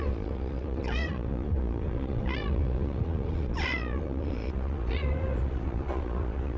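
A domestic cat gives a string of five short, high-pitched meows, each sliding steeply down in pitch, spaced about a second apart.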